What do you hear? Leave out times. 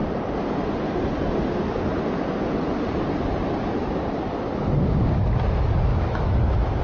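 Steady beach surf and wind noise on the microphone.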